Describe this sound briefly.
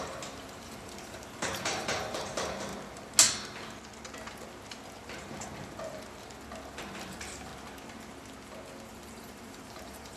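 Two Shetland lambs sucking at rubber bottle nipples: an irregular patter of small wet smacks and clicks.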